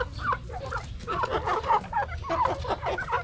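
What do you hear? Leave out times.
A group of Dong Tao (dragon-feet) chickens clucking, many short calls overlapping one another.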